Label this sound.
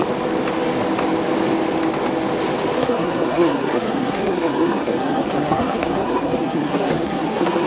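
ferry engine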